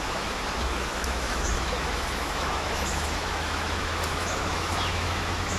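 Shallow river current running over rocks, a steady rush of water with a low rumble underneath. Short high bird chirps come about once a second.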